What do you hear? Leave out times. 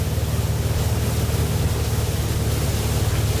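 Motorboat engine running at a steady towing speed, a constant low drone, under a rushing hiss of wind on the microphone and churning wake water.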